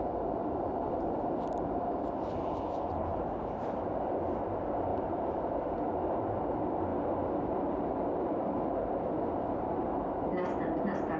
Soundscapes > Urban
Tricity Train Ride
Old recording, made probably with phone, during one of my 2015's ride by Tricity Fast Train. This particular recording has a very loud and clear "next stop" announcements sounds. There are also two cuts here, can you spot those? Translated announcements: #0:12 Next station: Gdynia, Redłowo #1:07 Station: Gdynia, Redłowo #1:43 "Individual door opening has been activated, please use buttons to open."
ride, announcement, train, tricity